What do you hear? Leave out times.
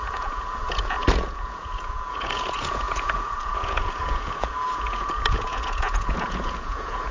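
Low rumble of wind and handling on an action camera's microphone, with a thin steady high whine and a few sharp knocks.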